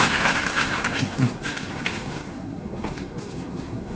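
Foil wrapper from a block of cream cheese being crumpled by hand: a crinkling rustle that fades away over the first two seconds, followed by a couple of faint clicks.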